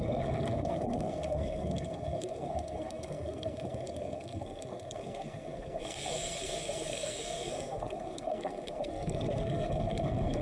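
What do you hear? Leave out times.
A scuba diver breathing through a regulator underwater.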